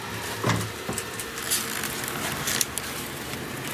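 Steady background hum with one short knock a little under a second in.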